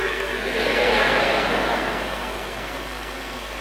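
A congregation answering together in many voices, a blurred swell of sound that peaks about a second in and then fades away. This is the assembly's spoken response to the greeting "Tumsifu Yesu Kristo".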